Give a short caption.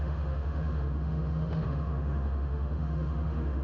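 Engine and pusher propeller of a weight-shift microlight trike in flight, a loud, steady drone.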